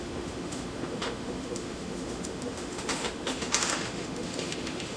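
Small toys and plastic packaging handled by hand: scattered light clicks and rustles, busiest about halfway through.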